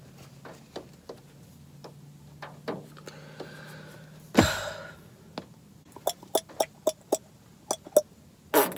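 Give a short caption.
Mouth noises: scattered lip smacks and clicks.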